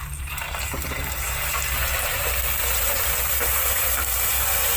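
Hot cooking oil sizzling as a raw accordion-cut potato goes into it, with scattered small pops. The sizzle starts just after the beginning and grows steadily louder as the potato starts to fry.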